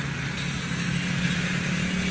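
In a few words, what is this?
vehicle engine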